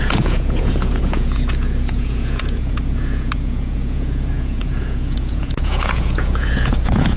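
Pickup truck running, a steady low hum heard inside the cab at floor level, with a few light clicks and handling rustles.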